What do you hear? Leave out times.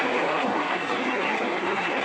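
Passenger train's locomotive horn sounding several long multi-tone blasts over a level crossing's alternating two-tone warning alarm.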